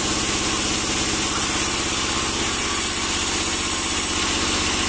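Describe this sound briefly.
Log sawmill running steadily as pine logs are sawn, a constant machine drone with a steady hum that does not let up.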